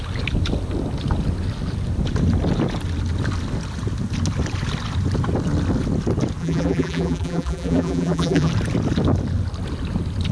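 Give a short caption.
Epic paddle blades splashing in and out of the water with each stroke of a surfski being paddled, under a steady rumble of wind on the microphone.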